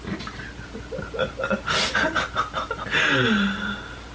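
Stifled giggling and chuckling in short pulses, rising to a louder laugh about three seconds in that slides down in pitch.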